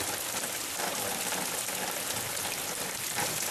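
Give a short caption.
Rain falling steadily in a thunderstorm.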